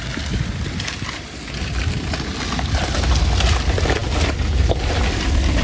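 Maruti Suzuki Ertiga car driving slowly past at close range on a rough dirt lane, engine running and tyres crunching over grit and stones with an irregular crackle; it gets louder about two seconds in as it comes alongside.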